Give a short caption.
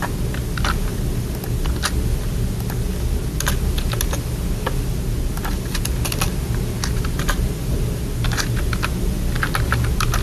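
Typing on a computer keyboard.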